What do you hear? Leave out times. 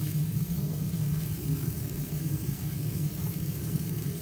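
Raw beef burger patties sizzling on a hot flat-top griddle.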